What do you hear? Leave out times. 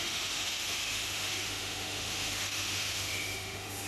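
Steady mechanical drone with a rushing hiss over a constant low hum, the hiss swelling and easing a little.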